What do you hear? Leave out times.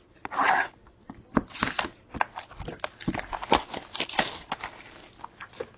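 Packs of Metal Universe hockey cards being torn open by hand: wrappers tearing and crinkling, mixed with many sharp irregular clicks and rustles of handling.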